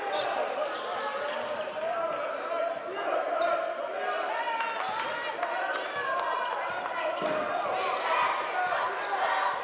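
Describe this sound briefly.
Basketball dribbled and bouncing on a hardwood gym floor, in short knocks, over constant crowd chatter that echoes around a large gym.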